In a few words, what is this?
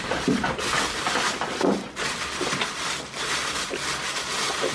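water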